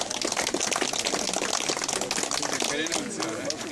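A small crowd clapping: dense, irregular claps that thin out and stop near the end, with voices talking underneath.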